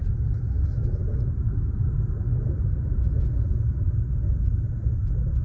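Steady low rumble of a car driving along a snow-covered road, heard from inside the cabin: tyre and engine noise.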